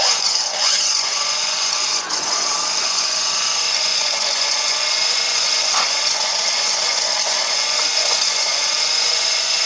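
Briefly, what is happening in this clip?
Electric motor and spinning rotors of an E-sky HoneyBee CP2 RC helicopter, a steady whine.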